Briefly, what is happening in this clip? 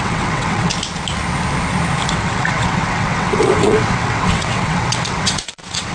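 Scattered small clicks and taps of plastic parts being handled and fitted together by hand, the casing and gears of a kit dynamo torch, over a steady background hiss.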